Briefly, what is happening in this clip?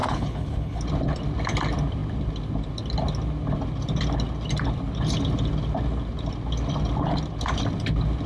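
Old Toyota Corolla DX heard from inside the cabin while driving: a steady low engine and road drone, with frequent short knocks and rattles from the body and suspension.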